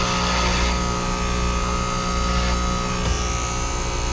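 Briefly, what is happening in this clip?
Corded electric hair clippers buzzing steadily while cutting through bundled long hair close to the scalp. A rougher rasp comes and goes over the hum as the blades chew through the hair.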